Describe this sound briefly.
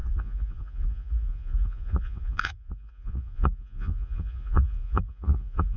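Rhythmic thuds of a runner's footsteps on a dirt forest trail, jolting a body-worn action camera, over a steady low rumble on the microphone.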